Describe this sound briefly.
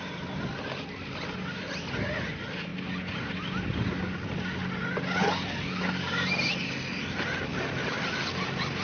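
Radio-controlled monster trucks racing on a dirt track, their motors whining and rising in pitch again and again as they accelerate, over a steady low hum.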